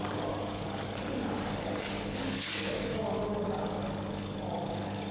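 Room tone with a steady electrical hum, faint distant voices murmuring, and one brief sharp hiss about two and a half seconds in.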